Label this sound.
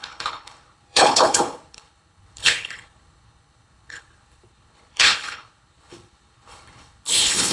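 egg cracking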